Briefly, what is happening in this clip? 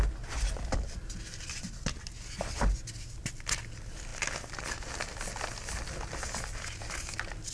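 Blocks of gym chalk crushed and crumbled by hand in loose chalk powder: a steady run of irregular soft crunches and crackles.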